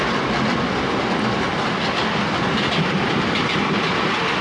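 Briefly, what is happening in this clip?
OO-scale model freight wagons rolling along the track with a steady rumble, their wheels clicking over the rail joints and pointwork.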